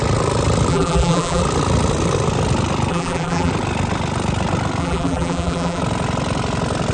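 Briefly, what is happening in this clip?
1925 Caille Pennant 5-speed outboard's small twin-cylinder two-stroke engine, about 2¾ horsepower, running steadily with its variable-pitch propeller set to reverse.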